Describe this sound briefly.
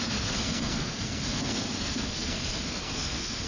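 Narrow-gauge steam locomotive pulling a train of coaches away: a loud hiss of steam that fades gradually, over the chuff of its exhaust and the rumble of the coaches on the track.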